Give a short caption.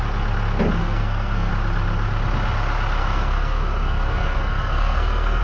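2000 Case 580L backhoe loader's four-cylinder diesel engine idling steadily.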